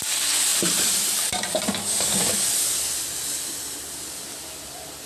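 Oil sizzling in a metal wok with browned garlic and onion bits, stirred, with a few sharp clinks of a metal utensil against the pan in the first two seconds. The sizzle fades over the last couple of seconds.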